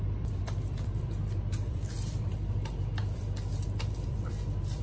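Cling film crinkling and rustling under hands rolling cookie dough into a log, heard as scattered small clicks and crackles over a steady low hum.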